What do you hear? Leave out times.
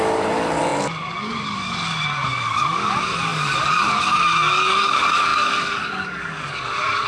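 Drift cars sliding: engines revving hard with pitch sweeping up and down, and tyres squealing.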